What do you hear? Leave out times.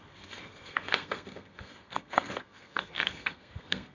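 A sheet of paper being folded and creased by hand into a paper airplane: faint, irregular crackles and rustles of the paper, a few sharper ones standing out.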